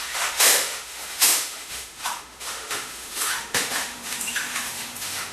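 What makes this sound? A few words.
packaging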